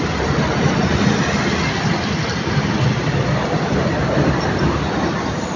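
Diesel engine of an Isuzu cab-over box truck running as the truck drives past, over steady road traffic noise.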